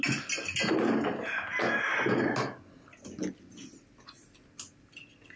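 Vacuum cleaner hose and attachments being handled: rustling and scraping for about three seconds, then a few light clicks and knocks.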